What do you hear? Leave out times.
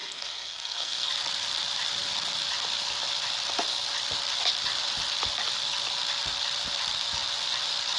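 Steady hiss from a phone's live-stream microphone.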